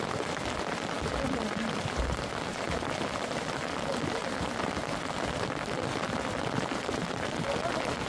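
Rain falling: a steady hiss with many separate drops ticking on nearby surfaces.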